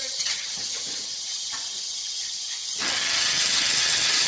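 Gas torch hissing steadily as it heats a steel rivet red-hot, with a couple of metallic clinks near the start. About three seconds in, a pneumatic rivet gun starts hammering the hot rivet, a loud, rapid rattle, setting it into a locomotive's steel running plate.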